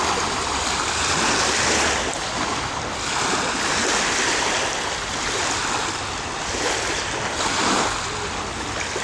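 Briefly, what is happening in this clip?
Small lake waves washing against the shore in irregular swells, with wind blowing across the microphone.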